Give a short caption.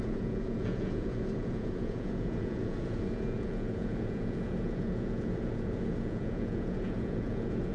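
John Deere combine running under load while harvesting corn, heard from inside the cab: a steady drone with a held whine over a low rumble.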